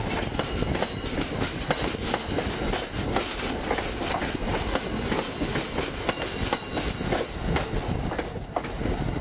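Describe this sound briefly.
Amtrak passenger train cars rolling past close by: a steady heavy rumble with clatter from the wheels.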